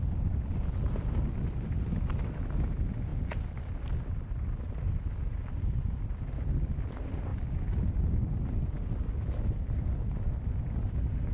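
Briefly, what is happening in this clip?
Wind buffeting an action camera's microphone as a mountain bike rolls fast down a loose, rocky dirt trail, with scattered ticks and knocks from the tyres on stones and the bike rattling.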